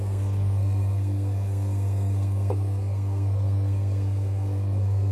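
Steady, loud low hum of plastics-factory machinery running without change, with a faint click about two and a half seconds in.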